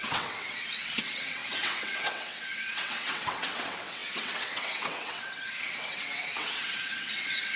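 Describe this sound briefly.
A pack of 1/12th-scale electric radio-controlled stock cars racing, their motors whining and rising and falling in pitch as they accelerate and slow, with frequent sharp knocks from cars hitting each other and the barriers.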